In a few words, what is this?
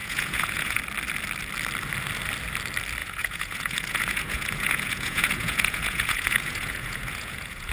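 skis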